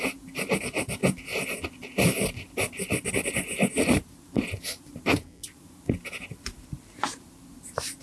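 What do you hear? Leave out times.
Pentel PG5 mechanical pencil writing cursive on lined paper: the lead scratches in many short strokes.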